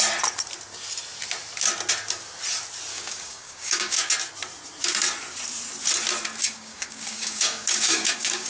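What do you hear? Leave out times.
A screwdriver prying and scraping the rubber gasket out of the channel in a steel .50 caliber ammo can lid: irregular metallic clicks, scrapes and taps that come in clusters.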